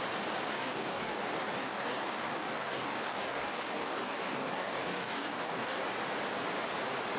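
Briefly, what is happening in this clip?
Mountain stream rushing down a small rocky cascade: a steady, loud rush of falling water.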